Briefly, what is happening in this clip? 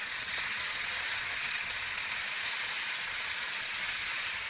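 Meat and vegetables sizzling on a hot stone slab over a wood fire.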